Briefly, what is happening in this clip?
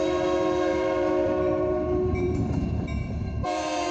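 CN SD60 diesel locomotive's air horn sounding two long blasts, each a chord of several notes.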